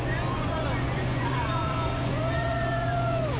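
Small propeller airplane's engine drone heard inside the cabin, loud and steady with a constant low hum.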